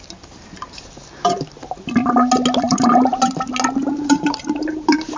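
10-weight fork oil pouring from a bottle into an upright Suzuki DR650 fork tube, starting about a second in. The pour glugs and bubbles over a hollow tone that rises slowly in pitch.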